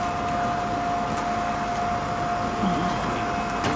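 Building-site background: a steady mechanical drone with a constant hum, as of site machinery running, with a couple of sharp clinks near the end.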